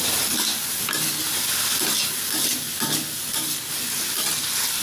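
Long metal spatula stirring and scraping ground meat and diced vegetables around a large stainless-steel pan over a steady frying sizzle, with a scrape about once a second.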